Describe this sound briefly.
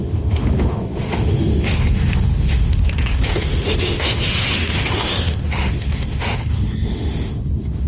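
Footsteps crunching through dry fallen leaves and pine straw, an uneven run of crackling steps with bursts of leaf rustle.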